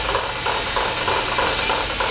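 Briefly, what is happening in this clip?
Electric motors and gear trains of radio-controlled scale construction models running under load, a fast, even gear ratcheting with motor whine.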